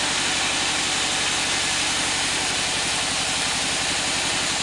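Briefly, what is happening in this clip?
Sawmill band saw running steadily while ripping mango-wood planks, a constant mechanical hum with a hissing edge.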